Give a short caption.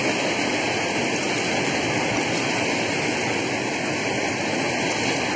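Kalbaishakhi (nor'wester) storm: heavy rain and strong wind making a steady, loud rushing noise.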